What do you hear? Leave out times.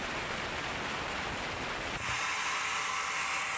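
Vertical band sawmill cutting through a teak log, a steady rushing hiss of the blade in the wood.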